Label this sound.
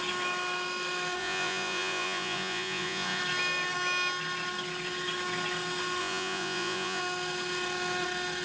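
CNC router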